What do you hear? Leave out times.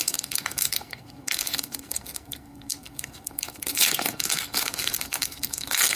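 Plastic wrapper of a Panini football card pack being torn open by hand, crinkling and ripping in irregular bursts with short pauses.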